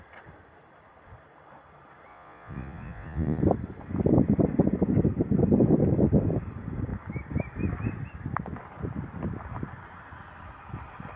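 Irregular crunching and rustling close to the microphone, loudest from about two and a half to six and a half seconds in, then thinning to scattered knocks. A bird gives short runs of quick rising chirps now and then, over a faint, steady, high insect whine.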